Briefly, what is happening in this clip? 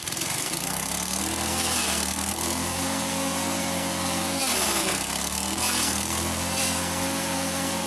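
Small engine driving a multi-function forage chopper.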